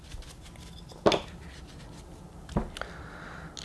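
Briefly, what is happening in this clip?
Bench handling sounds as an RC buggy shock absorber and cleaning tools are picked up and put down.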